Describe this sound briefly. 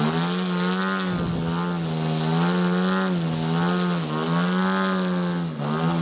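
Radio-controlled aerobatic model plane's motor and propeller running at high power as the plane hovers nose-up, the pitch rising and falling again and again as the throttle is worked.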